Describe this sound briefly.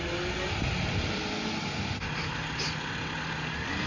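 Freightliner Econic SD garbage truck's engine pulling away.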